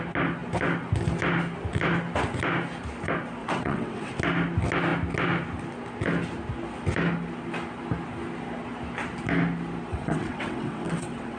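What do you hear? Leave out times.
Chef's knife slicing and dicing a red onion on a bamboo cutting board.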